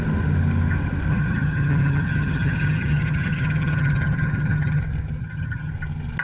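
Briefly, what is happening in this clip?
Modified race car's engine running at low speed, heard from a camera on the hood beside the open air cleaner.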